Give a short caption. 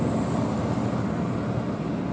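Diesel engine of a heavy truck loaded with an excavator, running steadily under load as it climbs a steep hill.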